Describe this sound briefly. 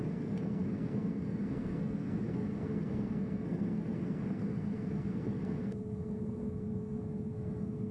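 In-flight cabin noise of a Boeing 787-9 heard from a window seat beside the wing.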